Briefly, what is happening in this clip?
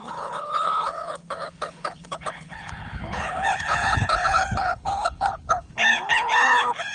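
Gamefowl roosters crowing over and over, with clucking between the calls.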